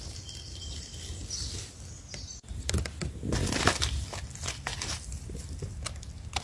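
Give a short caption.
Dry fallen leaves rustling and crackling in irregular bursts on a forest floor.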